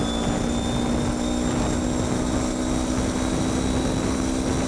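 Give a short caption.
Kawasaki KFX 700 V-Force quad's V-twin engine running at a steady cruise.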